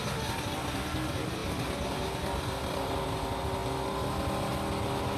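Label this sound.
brush cutter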